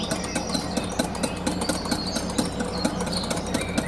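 Wire whisk beating egg yolks in a glass bowl, its wires tapping the glass in a quick steady rhythm. This is the continuous whisking used to temper the yolks with hot milk mixture.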